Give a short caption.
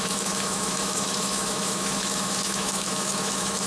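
Skewered chicken gilafi kebabs sizzling and crackling as they sear, nearly cooked through.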